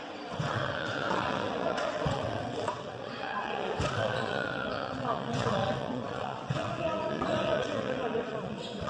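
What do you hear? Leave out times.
The sound of a busy sports hall during badminton doubles: voices and chatter with repeated sharp knocks and thuds, which fit racket strikes on the shuttlecock and footfalls on the wooden court, echoing in the large hall.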